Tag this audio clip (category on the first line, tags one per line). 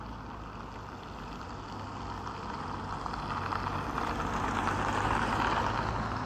Sound effects > Vehicles
car
road
tire